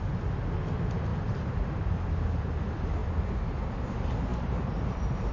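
Steady low rumble and hiss of train-station ambience, even throughout, with a faint thin high tone near the end.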